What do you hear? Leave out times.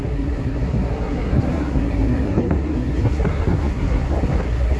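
Heard from inside the cabin: a 2008 Honda Accord V6 coupe driving at speed, with heavy road and wind rumble.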